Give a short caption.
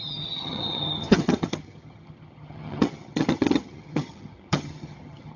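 Fireworks display: aerial shells bursting in sharp bangs, often several in quick succession, with crackling between them.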